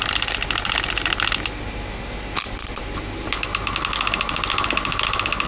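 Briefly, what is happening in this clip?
Shimano TLD 15 lever-drag fishing reel being cranked by its handle, giving a fast, even ticking from its gears. The reel has just been rebuilt with new stainless steel bearings and turns really smooth.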